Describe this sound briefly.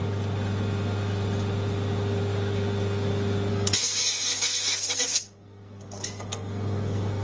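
Metal clinks and clicks of a collet chuck and spanner being handled on a metal lathe as a workpiece is set in the collet and the collet nut is tightened, over a steady machine hum.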